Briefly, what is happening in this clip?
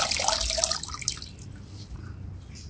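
Water dripping and splashing in small irregular drops.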